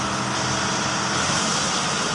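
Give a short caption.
A fire tender's heavy diesel engine running steadily to drive its water pump, under a loud, even rushing noise from the water jet and the burning chemical truck.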